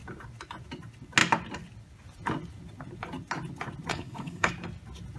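Scattered light metal clicks and knocks, a few louder ones about a second apart, as bolts and an idler pulley bracket are handled and fitted onto a water pump by hand.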